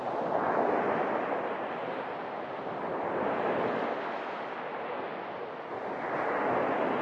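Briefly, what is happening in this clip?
Sea surf breaking on a sandy shore.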